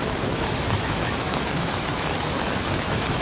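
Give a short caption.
Heavy rain pouring steadily onto a wet road, a dense unbroken hiss with a deep rumble underneath.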